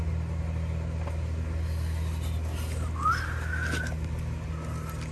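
A steady low mechanical hum, with a few faint clicks and one short rising chirp a little past halfway.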